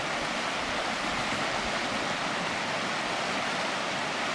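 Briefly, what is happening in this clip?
Shallow river water rushing over rocks in small rapids: a steady, even rush that does not change.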